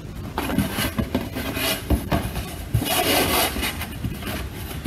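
Rustling and crinkling of a large raw linen cross-stitch piece being unfolded and turned over by hand, with small scattered clicks, louder about two and a half seconds in, and a brief knock near the end.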